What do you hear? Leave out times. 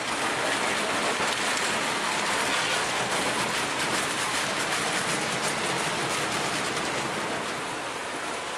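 Windup tinplate O-gauge train, a Marx #21 diesel locomotive pulling a long string of tin cars, running on O27 track.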